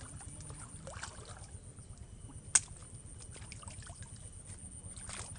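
Fishing gear handled at the water's edge, a keepnet set out and a rod picked up: faint rustling and handling noises, with one sharp click about halfway through. A steady high-pitched whine runs underneath.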